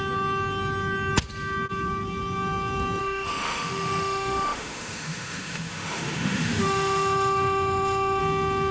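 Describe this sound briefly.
Chevy Sonic's car horn, stuck on in the burning car, sounding one steady unbroken note, with a couple of sharp pops from the fire.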